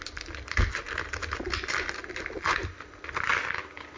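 Foil wrapper of a Japanese Pokémon booster pack crinkling in irregular bursts as it is handled.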